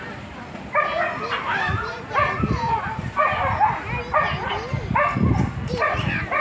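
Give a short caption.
Several people talking, with a dog barking now and then.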